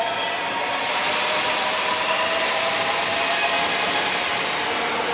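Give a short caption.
Osaka Metro 30000 series subway train accelerating away from the platform, its VVVF inverter traction motors whining in several slowly rising tones.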